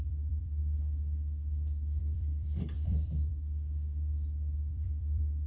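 A steady low hum, with a few soft rustles and light knocks, the clearest about two and a half seconds in, as a cluster of antler reishi mushrooms is set down in a wooden bowl.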